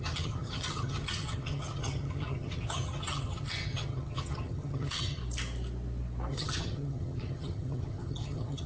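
A person chewing a mouthful of McDonald's Prosperity beef burger, with irregular wet mouth clicks and smacks, over a steady low hum.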